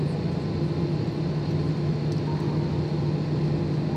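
Steady cabin noise of an Airbus A320 taxiing after landing, with the jet engines at idle: an even hum over a low drone that does not change.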